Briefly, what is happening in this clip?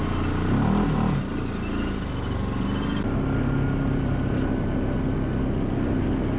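ATV engine running while the quad drives over snow, its pitch rising and falling several times as the throttle is opened and eased off.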